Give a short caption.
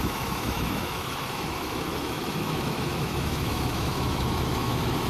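Scania R450 truck's 13-litre straight-six diesel idling steadily, with a faint thin whine above the engine note.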